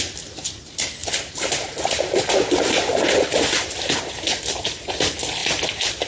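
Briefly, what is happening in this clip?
Footsteps of a trail runner and two dogs on a wet, muddy woodland trail: many quick, irregular footfalls that start faint and grow steadily louder as they come closer.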